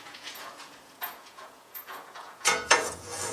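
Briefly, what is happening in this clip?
Steel tools clinking and knocking against the bandsaw's cast-iron table.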